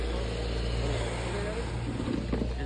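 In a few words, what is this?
vehicle engine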